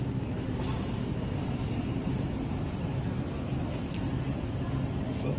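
Steady low hum of a grocery store's background machinery, with a faint click about four seconds in.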